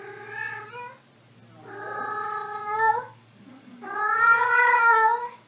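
Domestic cat giving three long, drawn-out meows in a row, each lasting over a second, the third the loudest. A short sharp click near the end.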